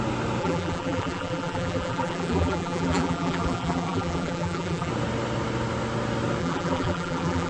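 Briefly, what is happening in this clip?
A kitchen appliance running: a steady electric hum over an even hiss.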